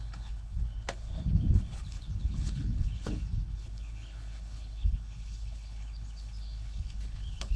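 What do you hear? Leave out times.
A heavy cedar post being handled and stood upright in its hole: a few sharp wooden knocks and some dull thumps, over a steady low rumble.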